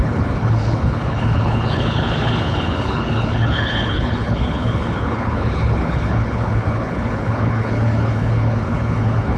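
Ahmedabad Metro Hyundai Rotem trainset: a steady rail rumble with a low hum, with faint high-pitched tones between about one and a half and four and a half seconds in.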